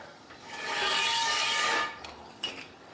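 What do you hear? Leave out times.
Scattered metal clicks and clanks from a floor jack and its handle.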